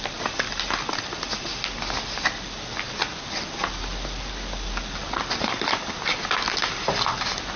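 A sheet of paper being folded and creased by hand, crinkling in short crackles that grow busier and louder about five seconds in.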